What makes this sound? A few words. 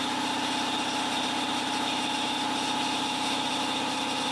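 machine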